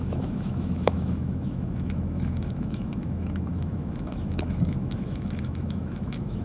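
Two cats eating wet food from plastic trays, with many small wet clicks of chewing and licking, one a little louder just under a second in, over a steady low hum.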